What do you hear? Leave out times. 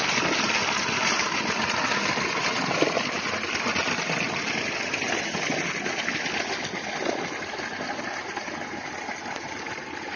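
Water running steadily along a stone channel, with splashing as vegetables are washed by hand in a pot of water.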